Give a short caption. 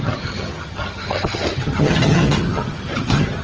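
Wet dog scrambling about and rolling on a wooden deck and a towel: scuffling and rubbing on the boards, with many small clicks and panting.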